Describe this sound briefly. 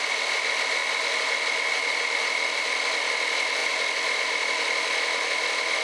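Small electric air compressor running steadily with a high whine, pressurising the air system for pneumatic landing-gear retracts.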